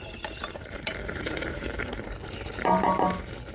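A utensil knocked three times in quick succession against an aluminium karahi about two and a half seconds in, each knock a metallic clink that rings briefly.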